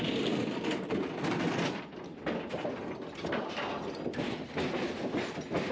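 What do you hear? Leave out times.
Overland 4x4 on the move: steady road and wind noise with constant rattling and knocking.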